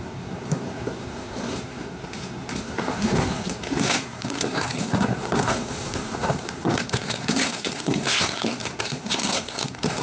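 Christmas wrapping paper being torn and crumpled by a small child's hands, in irregular rips and rustles that start about one and a half seconds in and grow busier toward the end.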